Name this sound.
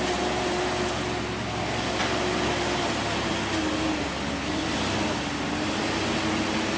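truck engine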